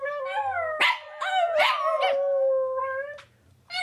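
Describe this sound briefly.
Chihuahuas howling together, several wavering voices overlapping in long bouts, with short yips mixed in. The howling breaks off briefly a few times and starts up again.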